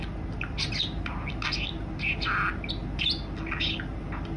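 Female budgerigar chattering in quick chirps and scratchy warbles, with mimicked words captioned as 'chon-chon' and 'Kyuu-chan' worked into the chatter.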